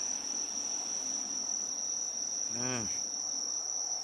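A cat gives one short meow that rises and falls in pitch about two and a half seconds in, over a steady high-pitched insect trill.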